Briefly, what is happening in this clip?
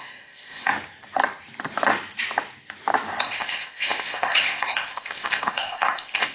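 Metal spoon clinking and scraping against a glass bowl while mashing banana pieces.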